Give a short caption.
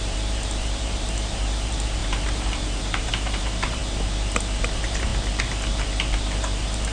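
Typing on a computer keyboard: irregular, light keystrokes over a steady low hum.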